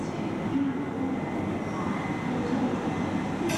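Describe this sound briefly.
London Underground S7 Stock sub-surface train running into the platform and braking to a stop, over a steady rumble.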